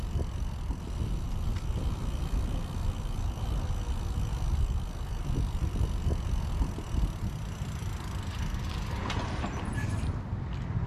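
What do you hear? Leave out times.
Wind noise on the microphone of a camera riding on a moving bicycle, with tyre and road noise and passing motor traffic.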